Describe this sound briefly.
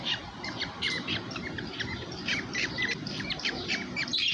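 Baby budgerigars chirping.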